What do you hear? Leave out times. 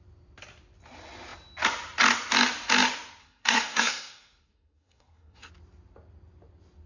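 Cordless impact driver running in the bolts that join a Saginaw three-speed transmission to the engine's bellhousing, in short bursts.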